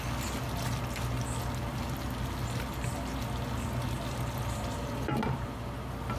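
Pork belly and chilies sizzling steadily in a stainless steel pan, stirred with a wooden spatula at first. About five seconds in, a glass lid is set down on the pan with a sharp clink, covering it to cook.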